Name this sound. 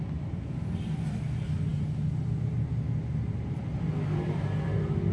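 engine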